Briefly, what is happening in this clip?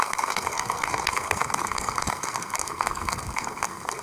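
Crowd applause, a patter of many hands, with one person clapping close to the microphone.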